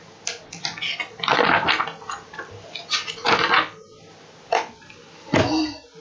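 A run of sharp clicks and knocks at uneven intervals, some in quick clusters, the loudest about a third of the way in and about a second before the end.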